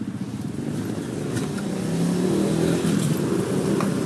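A motor vehicle engine running and growing louder, with a few sharp clicks over it.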